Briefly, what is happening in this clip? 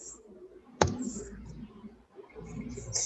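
A handful of sharp, irregularly spaced clicks of computer keys as text is typed and corrected.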